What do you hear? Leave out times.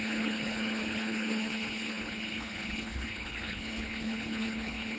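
A flybridge sportfishing boat's engines running steadily at speed.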